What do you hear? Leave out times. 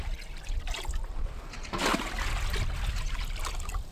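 Water poured from a dipper into a large metal pot, splashing in several separate pours, with wind rumbling on the microphone.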